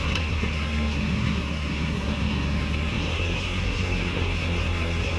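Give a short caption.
Go-kart engine running steadily at high revs.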